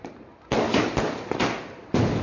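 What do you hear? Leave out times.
Aerial fireworks bursting overhead.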